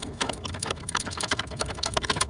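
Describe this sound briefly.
A ratcheting wrench clicking in quick, irregular runs as it works the coolant temperature sensor loose.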